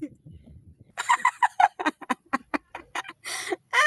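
Chickens clucking: a fast run of short clucks, about five a second, starting about a second in.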